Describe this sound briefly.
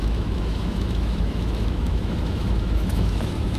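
Steady road noise inside a car driving on a wet highway in rain: a low rumble of tyres on wet pavement under the hiss of rain and spray, with a few faint ticks.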